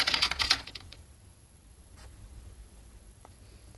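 Handling noise: a quick burst of light clicks and clattering about a quarter-second in, lasting about half a second. A few faint single clicks follow over a low steady hum.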